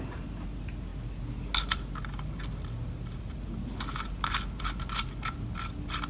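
Small steel M8 nuts clicking against the threaded studs of a bearing housing as they are put on and turned by hand: two clicks a little under two seconds in, then a run of light, irregular metallic clicks over the last two and a half seconds.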